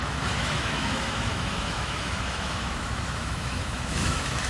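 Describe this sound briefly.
Road traffic at a level crossing.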